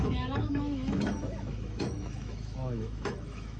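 Steel shipping container door being unlatched and opened: several sharp metallic clicks and knocks from the locking handles and bars.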